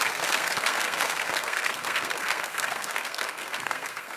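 Studio audience applauding, a dense patter of many hands clapping that fades away over the last couple of seconds.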